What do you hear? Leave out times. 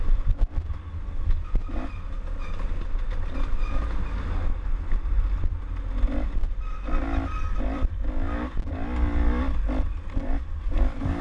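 Dirt bike engine revving up and falling back over and over as it is ridden hard over a rough trail.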